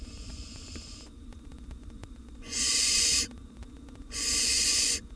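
Barn owl giving rasping hisses: a faint one near the start, then two loud ones about a second and a half apart, each just under a second long.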